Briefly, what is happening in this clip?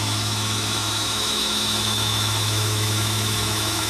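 Harbor Freight 1x30 belt sander fitted with new idler-wheel bearings and trued wheels. After a click.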